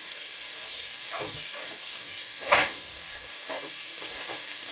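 Ribeye steaks sizzling steadily in a hot frying pan with butter. A single short, louder noise comes about halfway through.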